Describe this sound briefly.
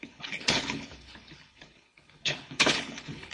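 A cat and a chinchilla scuffling in a small wooden enclosure: irregular knocks and thumps as they jump and bump against the walls and floor.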